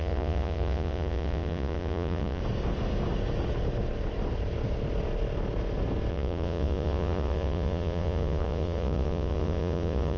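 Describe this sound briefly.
Kawasaki Ninja 250 parallel-twin running through a BEET NASSERT Evolution Type II titanium slip-on muffler while riding, the exhaust note holding fairly steady at a cruising engine speed over a low rumble.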